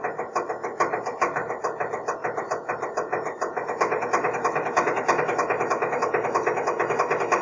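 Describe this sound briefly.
Hydraulic press pump running steadily as the press builds force on a bolt held in a tension rig.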